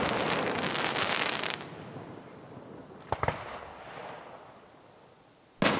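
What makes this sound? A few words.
fireworks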